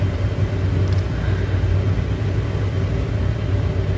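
Steady low hum and rumble of a shop's background noise, with no single clear source.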